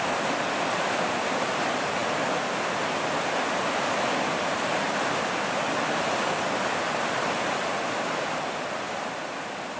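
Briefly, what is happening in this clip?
Whitewater rapids of a forested mountain river rushing steadily.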